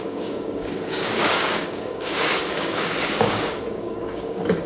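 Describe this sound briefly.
Scattered knocks and clatter of kitchen things being handled.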